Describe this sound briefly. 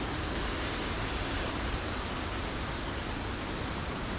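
Waterfall rushing, a steady, even noise of falling water.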